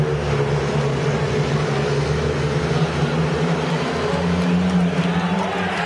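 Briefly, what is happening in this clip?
Speedway motorcycles, 500 cc single-cylinder methanol engines, racing as a pack at high revs with a steady loud engine note.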